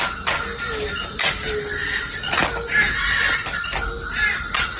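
Oracle cards being shuffled and drawn by hand: soft rustling with scattered light clicks and taps as cards slap together and are laid down.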